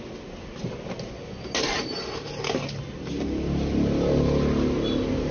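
A few light clicks and two sharper knocks near the middle, then a motor vehicle's engine running steadily from about halfway, growing louder toward the end.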